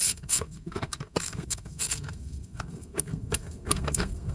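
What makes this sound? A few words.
ratchet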